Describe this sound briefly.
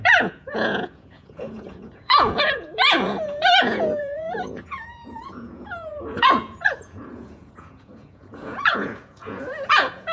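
Australian cattle dog (blue heeler) puppies barking in play.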